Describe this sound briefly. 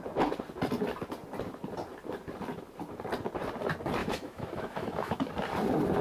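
A cardboard toy box being opened and its contents handled: irregular knocks, taps and scrapes of cardboard and plastic.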